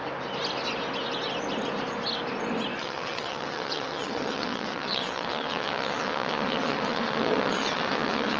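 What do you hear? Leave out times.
Many small birds chirping continually over a steady, buzzing hiss.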